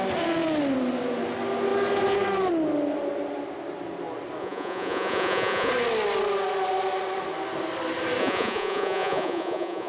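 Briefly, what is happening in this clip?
Race cars passing one after another at full speed along a long straight, about ten in all, each engine note dropping sharply in pitch as it goes by.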